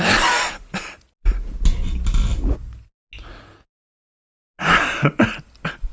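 A man clearing his throat and coughing close to the microphone, in two short bouts near the start and near the end, with a stretch of low rumbling handling noise in between.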